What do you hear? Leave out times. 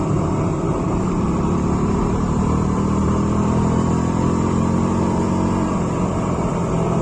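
Motorbike engine running under way, its pitch rising and falling with speed, with wind and road noise.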